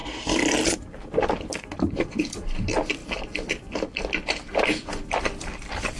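Close-miked eating sounds: a gulp of cola from a glass about half a second in, then chewing with many short, irregular mouth clicks and crackles.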